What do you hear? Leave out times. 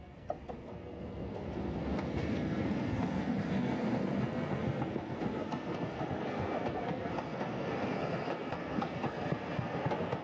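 Passenger coaches rolling past on jointed track, wheels rumbling.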